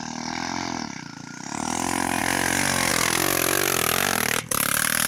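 Dirt bike engine revving hard on a dirt track, its pitch rising about two seconds in and then wavering up and down, with a brief break near the end.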